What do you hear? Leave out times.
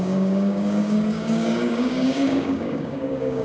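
Novitec-tuned Lamborghini Aventador SV's V12 accelerating hard, its note climbing steadily through a gear.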